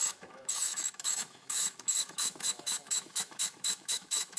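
Hand ratchet on socket extensions clicking in quick back-and-forth strokes, about four to five a second, as it unthreads a loosened 16 mm rear shock mounting bolt.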